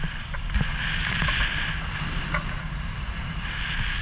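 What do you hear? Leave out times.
Tandem paraglider takeoff: feet running and crunching in snow.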